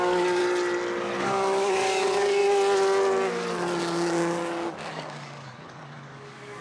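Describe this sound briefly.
Sports racing cars passing one after another at racing speed, in about seven loud passes with quieter gaps between. The engine note steps up and down in pitch as the drivers shift gears.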